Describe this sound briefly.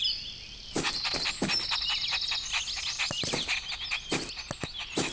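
Birds chirping in a garden ambience.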